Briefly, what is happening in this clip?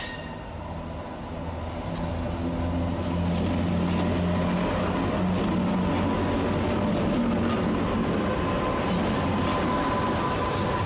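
Two Class 86 electric locomotives hauling a container freight train slowly past, their traction motors giving a steady hum with a higher whine.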